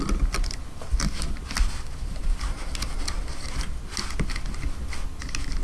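Irregular light clicks and scratches of a plastic hook and fingers working rubber bands over the pegs of a clear plastic bracelet loom.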